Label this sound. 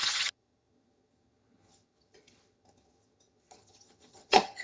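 frying steak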